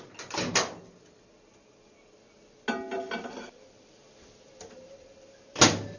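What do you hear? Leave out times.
Microwave oven door handled.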